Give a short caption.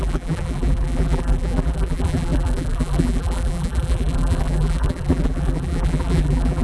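Steady wind noise rushing over the camera on a Multiplex Cularis electric model glider in flight.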